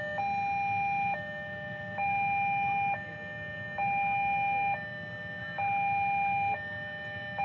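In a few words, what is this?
crossing alarm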